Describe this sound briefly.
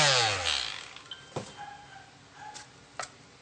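Bosch GSS 18V-LI cordless orbital sander run with no load.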